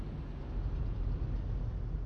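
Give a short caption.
Steel log bunk parts being handled on a flatbed trailer's deck.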